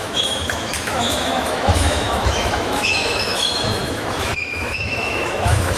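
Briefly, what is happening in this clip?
Table tennis balls clicking off bats and the table in quick rallies, many short sharp ticks, with more ball bounces from neighbouring tables, echoing in a large sports hall.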